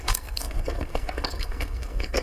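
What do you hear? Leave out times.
Close-miked chewing of sticky glutinous-rice zongzi: scattered wet mouth clicks and smacks, with a steady low hum underneath.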